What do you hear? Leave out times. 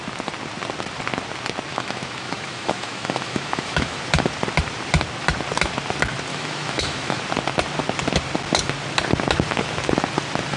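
Steady rain with many individual drops striking a surface in sharp taps.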